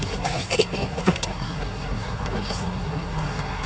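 Steady low hum of a car idling, heard inside the cabin, with a sharp click a little over a second in.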